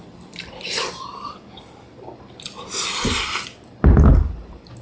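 A person eating ramen noodles dipped in cheese sauce: a short slurp about a second in and a longer noisy slurp around three seconds, then a sudden loud, bass-heavy burst at about four seconds.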